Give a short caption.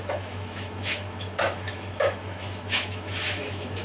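Metal palette knife and cake scraper working buttercream on a cake turntable: scattered sharp clicks and knocks of the blade against the tub and turntable.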